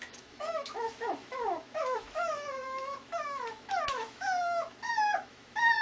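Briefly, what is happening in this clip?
Shih Tzu puppy whining.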